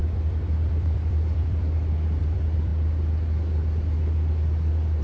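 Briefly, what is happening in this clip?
Steady low drone of a boat's engine with a wash of wind and water noise.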